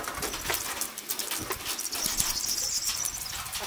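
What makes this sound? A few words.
pigeon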